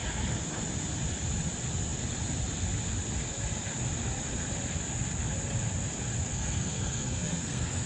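Steady high-pitched drone of insects over a low background rumble.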